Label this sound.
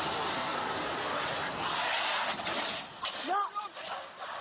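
shouting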